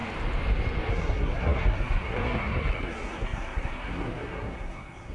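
Fairchild Republic A-10 Thunderbolt II's twin General Electric TF34 turbofans in a display pass: a steady rushing jet noise with a thin high whine on top. It grows louder about half a second in and eases slightly near the end.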